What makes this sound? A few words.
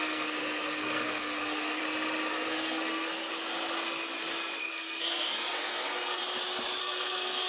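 table saw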